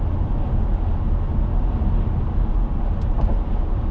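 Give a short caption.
Steady road noise inside the cabin of a 2005 BMW 730d diesel automatic saloon cruising at motorway speed: an even low rumble of tyres and engine that stays level throughout.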